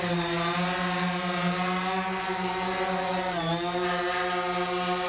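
DJI Phantom quadcopter drone hovering and climbing, its four propellers giving a steady buzzing whine; the pitch dips briefly and recovers about three and a half seconds in.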